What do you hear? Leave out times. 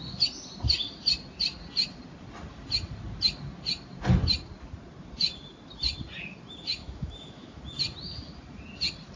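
Young barn swallow chirping over and over.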